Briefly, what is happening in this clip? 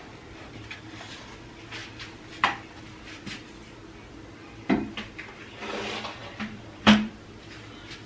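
A string of knocks, clicks and clatter from objects being handled and set down.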